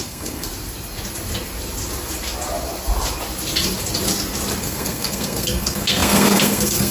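Shower running: a steady spray of water that grows louder near the end as the shower curtain is pulled open.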